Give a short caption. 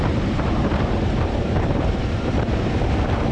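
Off-road vehicle engine running under load, its pitch rising and falling as it is driven, with wind buffeting the microphone.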